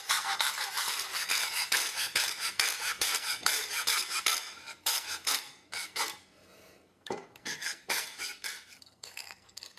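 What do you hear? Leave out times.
Jeweler's saw with a very fine blade cutting copper-clad circuit board: rapid back-and-forth strokes.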